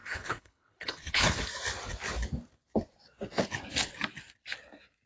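A clamp being fitted and tightened onto freshly glued pallet-wood pieces: irregular clicks, knocks and clatter of the clamp against the wood, with a longer scraping stretch about half a second in.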